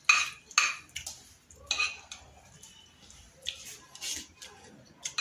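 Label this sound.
spoon and pot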